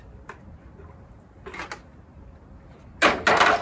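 A plastic bucket is handled and set down on a plastic folding table. Faint clicks and rustles lead to a loud clatter of several knocks lasting most of a second near the end.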